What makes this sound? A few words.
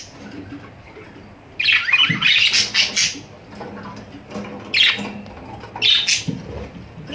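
budgerigar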